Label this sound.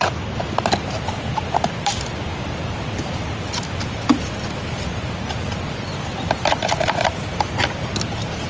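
rustling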